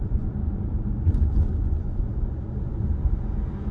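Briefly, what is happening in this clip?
Car driving along a road: a steady low rumble of engine and tyre noise, with a few faint clicks.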